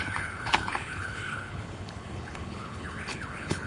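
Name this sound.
bird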